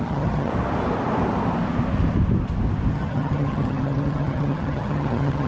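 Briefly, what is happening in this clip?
City street traffic: vehicle engines running with a steady low hum over road noise.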